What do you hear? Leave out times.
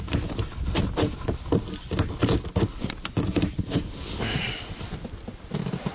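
Irregular knocks, taps and clothing rustle from gear and hands moving about in a small boat close to the microphone.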